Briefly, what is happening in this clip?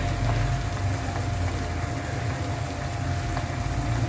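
Grated beetroot bubbling as it simmers in water in a steel pan, cooking soft before the sugar goes in, over a steady low hum.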